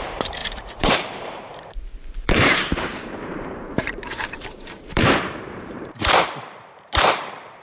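Glock 19 9mm pistol firing about seven shots, spaced roughly a second apart, each crack trailing off in a short echo.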